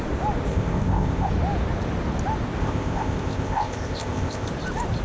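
Wind buffeting the microphone with a steady low rumble. Over it come faint, short high whines, repeated irregularly about every half second.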